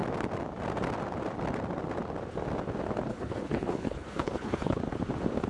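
Wind buffeting the camera microphone in uneven gusts, over the rush of choppy sea and surf breaking on the reef.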